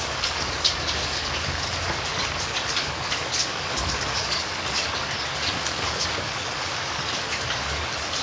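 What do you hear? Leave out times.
Steady rain, an even hiss with many individual drops ticking sharply on a hard surface, over a low rumble that rises and falls.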